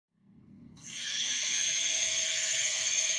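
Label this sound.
dental drill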